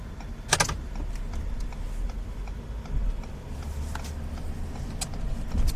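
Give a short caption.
Snow-plow pickup truck's engine working, heard from inside the cab, a heavy low rumble that swells and fades as the truck pushes snow. A few sharp clacks cut through it.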